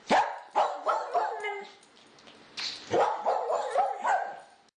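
A dog barking in quick runs: about five barks in the first two seconds, a short pause, then about five more, cutting off abruptly near the end.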